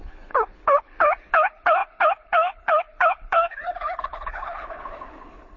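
A run of about ten loud turkey yelps, roughly three a second, each note dipping and then rising in pitch. It trails off into a fainter, falling rattle.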